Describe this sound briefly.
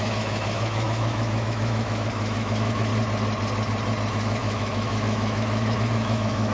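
Classic Ford's engine idling with a steady, even low hum.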